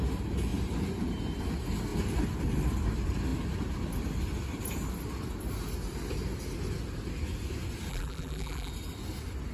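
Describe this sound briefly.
Mixed freight cars of a long manifest train rolling past a grade crossing: a continuous low rumble and rattle of steel wheels on the rails.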